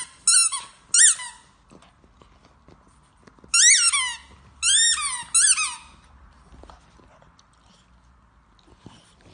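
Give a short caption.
Squeaky dog toy squeaking in quick runs of high-pitched squeaks as a pug bites down on it, with short pauses between the runs.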